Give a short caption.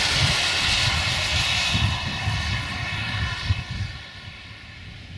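A road vehicle passing close by on a wet road.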